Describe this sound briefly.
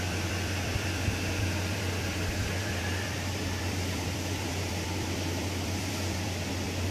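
Steady low hum and noise of running machinery.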